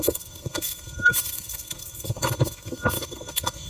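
Light handling noise: a few brief, scattered clicks and rustles of hands working shredded wood fiber into a small glass flask, faint, with near quiet in between.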